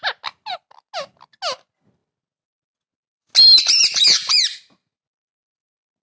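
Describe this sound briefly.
Rose-ringed parakeet calling in two loud bouts of high-pitched squawks.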